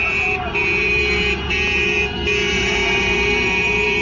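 A car horn held down in long blasts, steady in pitch, with three short breaks in the first two and a half seconds.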